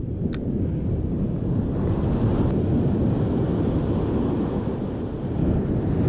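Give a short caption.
Ocean surf breaking and washing up the beach, with wind buffeting the microphone. The rush rises and falls in long surges.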